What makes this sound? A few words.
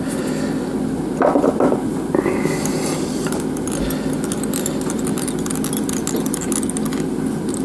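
varnish bottle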